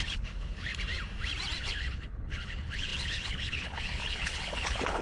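Birds chirping outdoors, many short overlapping calls, over a steady low rumble, with a brief noisy burst near the end.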